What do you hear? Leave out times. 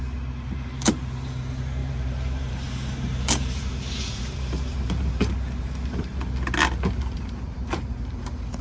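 A steady low hum with scattered sharp clicks and light rattles, from hands and tools handling the plastic outside vent cover and the parts of an RV absorption fridge's rear compartment.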